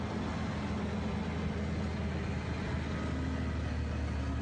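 Large diesel engine of a loaded Caterpillar mining haul truck running steadily as the truck drives.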